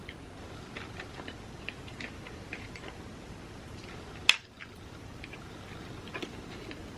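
Close mouth sounds of someone eating small candies and licking her fingers: soft chewing and lip smacks with scattered small clicks, and one sharp click about four seconds in, the loudest sound.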